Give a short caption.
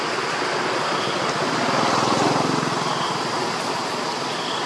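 Outdoor ambience.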